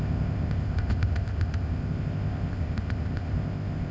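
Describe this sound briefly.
Cabin noise of an Embraer E190 airliner on approach: a steady drone from its GE CF34-10E turbofans and the airflow, with a faint wavering whine above it.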